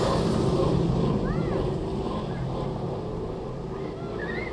Кызылский, Республика Тыва, Россия - Eerbek township.
Children playing, old man greeting, cars, door scratch. Very windy.
Tech.: Marantz PMD-661 (int mics) wrapped on fleece.